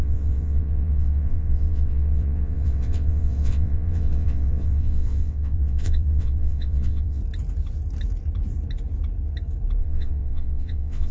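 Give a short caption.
Car cabin noise while driving slowly: a steady low rumble of the engine and tyres on the road, heard from inside the car. Faint light ticks sound now and then.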